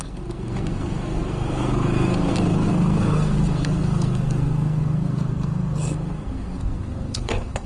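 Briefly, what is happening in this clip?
Eating sounds: chewing and sucking river snails, with a few sharp clicks of spoon and shells.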